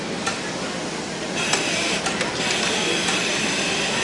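Juki MO-6700 series five-thread overlock machine sewing a seam: its running noise picks up to a steady, high-speed whir about one and a half seconds in, with a few light clicks.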